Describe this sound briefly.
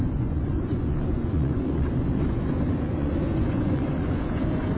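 Car engine and road noise heard inside the cabin while driving: a steady low rumble.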